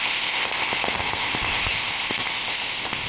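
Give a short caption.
Flash-flood runoff rushing along a street gutter in heavy rain: a steady hiss of fast-flowing water and rainfall, with scattered sharp ticks throughout.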